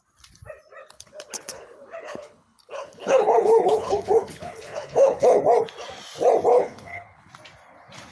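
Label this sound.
dog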